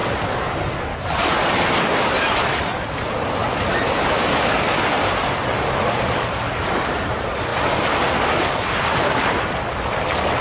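Atlantic Ocean surf washing onto the beach, waves breaking and rolling in, the loudest about one and a half seconds in and more near the end, with wind rumbling on the microphone.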